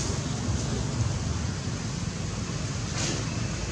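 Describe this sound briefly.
Wind buffeting the microphone: a steady low rumble with hiss, with a few brief rustles of leaves and twigs.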